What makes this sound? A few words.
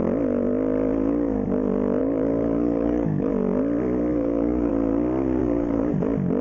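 dirt bike engine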